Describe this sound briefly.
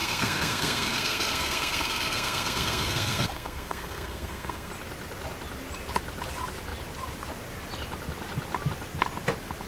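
Footsteps crunching in deep snow for the first moment.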